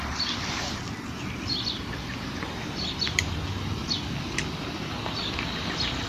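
Outdoor ambience: small birds chirping now and then over a steady low rumble, with a couple of sharp clicks in the middle.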